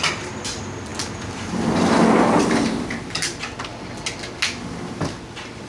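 King crab legs being cracked and pulled apart by hand: a string of sharp shell cracks and snaps, with one louder sound lasting about a second around one and a half seconds in.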